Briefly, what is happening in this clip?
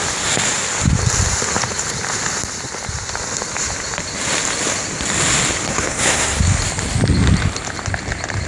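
Footsteps wading through tall grass, the stems rustling and swishing, with a few dull thumps along the way.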